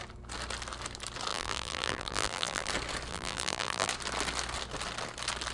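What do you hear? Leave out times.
Plastic bubble wrap, taped with blue tape, being crinkled and pulled apart by hand: irregular crackling.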